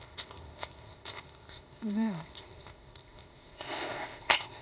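Eating sounds: a person biting and chewing okra pods close to the microphone, with a few small crunchy clicks. A short hummed 'mm' comes about two seconds in, then a brief rustle and two sharp clicks near the end.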